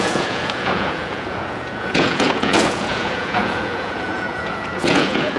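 Aerial firework shells bursting in the sky: a bang just after the start, a quick cluster of bangs about two seconds in, and another cluster near the end.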